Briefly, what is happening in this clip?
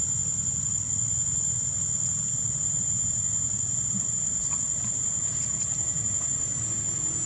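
Steady high-pitched insect drone running unbroken, over a steady low rumble.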